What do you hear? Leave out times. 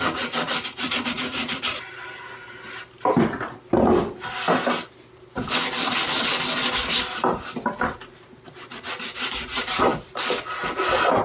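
A hand rubbing along a pine board in repeated stretches of scratchy strokes, with a few wooden knocks as the board is handled.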